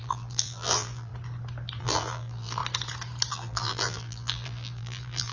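Close-miked mouth sounds of eating soft beef bone marrow: short wet slurps and chewing noises come every second or so, with small sharp clicks between them. A steady low hum runs underneath.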